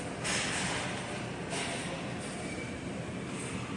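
Shopping cart rolling steadily along a store floor, its wheels and wire basket giving a continuous rumble.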